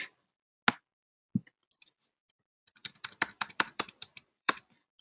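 Computer keyboard keystrokes while code is being edited: a few separate key taps, then a quick run of typing about two and a half seconds in.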